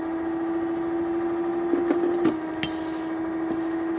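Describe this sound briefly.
Small electric pitching machine's motor humming steadily.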